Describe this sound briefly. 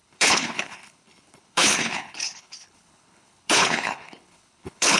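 A shot timer's short beep.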